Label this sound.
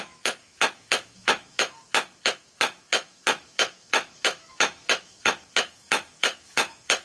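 hammer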